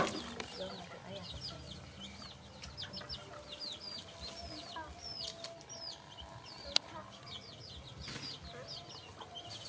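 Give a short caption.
Chickens calling: a steady run of short, high, falling peeps with lower clucking underneath. A few sharp knocks cut through.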